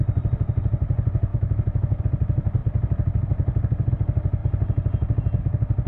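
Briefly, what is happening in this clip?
Yamaha XSR155's 155 cc single-cylinder engine running under way.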